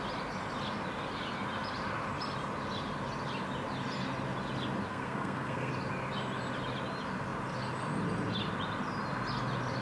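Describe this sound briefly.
Urban garden ambience: a steady hum of distant traffic.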